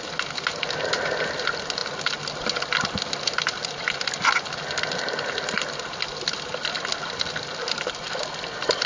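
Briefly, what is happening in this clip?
Underwater water noise picked up by a snorkeler's camera.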